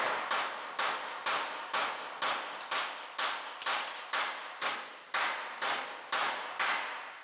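Steel hammer striking a copper compression lug against a steel welding table, crimping the lug onto a welding ground cable: about fifteen evenly paced blows, roughly two a second, each ringing. The blows stop near the end and the ringing dies away.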